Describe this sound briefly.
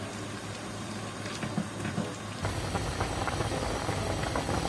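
A pot of dakgaejang, Korean spicy chicken soup, boiling and bubbling in a stainless steel pot on a gas burner, with a few sharp clicks.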